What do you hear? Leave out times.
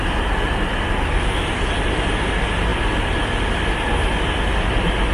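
Class 70 diesel freight locomotive with its GE PowerHaul V16 engine idling while standing in the station: a steady, unbroken low rumble.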